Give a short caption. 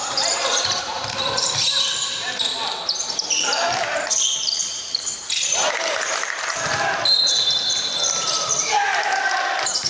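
Basketball bouncing on the sports-hall floor as players dribble during a game, with voices calling out across the hall.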